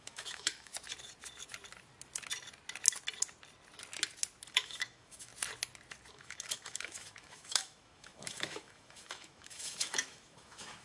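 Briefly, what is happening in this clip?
Irregular plastic clicks and rustling as fuel injector electrical connectors are unplugged and the corrugated plastic wiring loom is handled and pushed aside, with a few sharper snaps among them.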